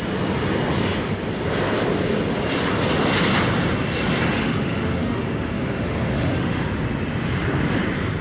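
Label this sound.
jet engine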